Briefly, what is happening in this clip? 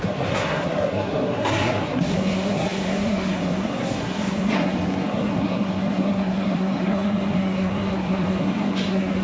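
Dumplings deep-frying in a wok of hot oil: a steady sizzle and bubble over a steady machine hum.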